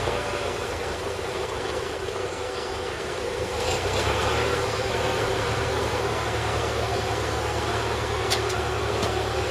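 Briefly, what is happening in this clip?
Truck engine idling steadily.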